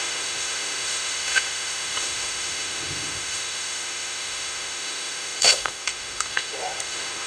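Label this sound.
bow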